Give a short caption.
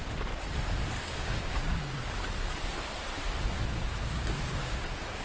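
Wind buffeting the microphone over fast-running, choppy canal water, a steady rushing noise with gusty low rumble.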